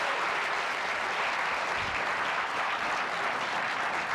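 Auditorium audience applauding steadily, welcoming a guest onto the stage.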